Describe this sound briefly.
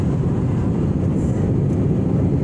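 Steady low roar of an Airbus A320-family jet airliner's cabin in cruise flight: engine and airflow noise heard from a window seat.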